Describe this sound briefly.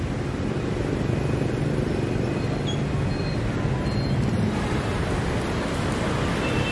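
City street traffic: a steady run of motorbikes and cars passing.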